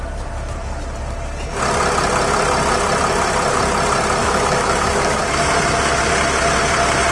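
2007 Dodge Sprinter's diesel engine idling steadily at about 676 rpm, freshly filled with new oil and running so it can be checked for leaks. It gets louder about one and a half seconds in, heard close to the open engine bay.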